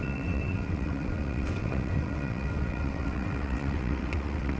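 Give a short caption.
Siemens P2000 light rail vehicle running along the track, heard from inside the operator's cab: a steady running noise of wheels on rails and the car's equipment.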